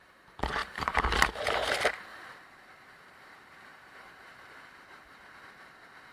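Inflatable raft crashing through a whitewater drop: a loud splash of water breaking over the bow for about a second and a half, then the steady rush of the rapid.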